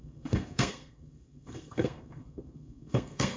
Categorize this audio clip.
Sound effects > Objects / House appliances